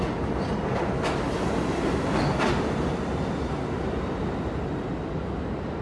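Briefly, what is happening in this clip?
Budd R32 subway train pulling out of the station, its wheels clacking over the rail joints.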